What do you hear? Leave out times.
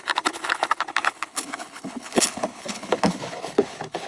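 Paper hamster bedding rustling and crackling as it is pulled apart and spread by hand.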